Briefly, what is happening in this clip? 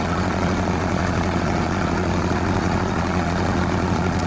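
Tractor's diesel engine running steadily as it pulls a heavy-duty 48-blade Gomadhi rotavator, whose spinning blades churn through the soil with a steady noisy rush over the engine's even drone.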